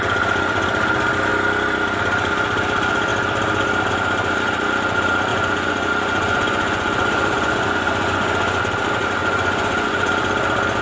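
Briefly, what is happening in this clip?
Small air-cooled petrol engine running steadily at a constant speed, with a steady whine over its hum.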